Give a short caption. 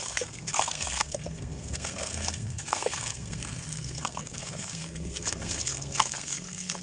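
Hands sloshing and squeezing crumbled gritty sand in a basin of water: splashes and trickles, with many small irregular crackles of the wet grit.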